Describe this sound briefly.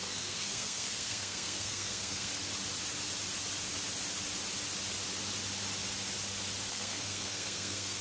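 Coffee-processing plant machinery running: a loud, unchanging hiss with a low hum under it.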